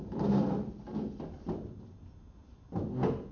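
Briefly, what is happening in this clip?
Classroom furniture being handled.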